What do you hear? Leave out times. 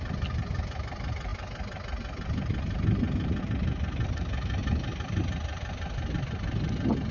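Kubota tractor's diesel engine running steadily.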